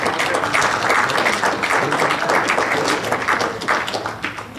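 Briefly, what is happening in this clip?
Audience applauding.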